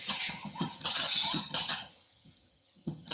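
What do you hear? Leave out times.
Irregular bursts of scraping, rustling and clicking from hands handling test equipment on a pressure-calibration bench, over a faint steady hum.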